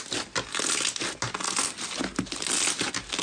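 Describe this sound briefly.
Hands squeezing, kneading and pressing thick slime, giving a continuous run of short crackly, crinkly squishes.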